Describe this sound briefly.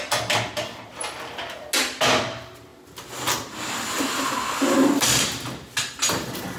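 Metal panels and the honeycomb work bed of an Aeon Mira 9 laser engraver being handled.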